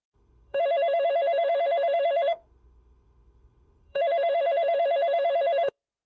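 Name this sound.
telephone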